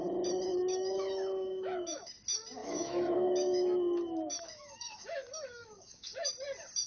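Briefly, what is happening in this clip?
A Samoyed howling back at another Samoyed: about five long, steady-pitched howls in a row, each broken off by a short pause.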